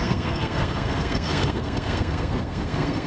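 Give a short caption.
Ride noise from an open vehicle driving along a city street: a loud, steady engine and road rumble.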